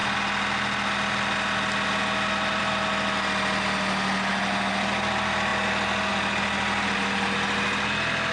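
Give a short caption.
Kioti CK-series compact tractor's diesel engine running steadily at an even idle. It keeps running while the operator stands up out of the seat, because the seat safety switch has been bypassed.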